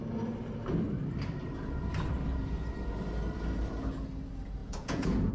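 Steady low rumbling and metal rattling from moving metal equipment, with a louder clank about five seconds in.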